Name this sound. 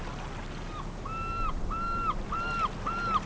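animal call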